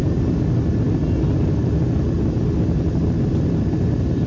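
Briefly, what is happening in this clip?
Steady low roar of a Boeing 737-700 in flight, heard inside the passenger cabin: its CFM56-7B turbofan engines and the rush of air over the fuselage, unchanging throughout.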